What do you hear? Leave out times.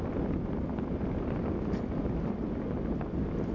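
Loud, steady wind buffeting on the microphone of a handlebar-mounted camera on a bicycle speeding downhill.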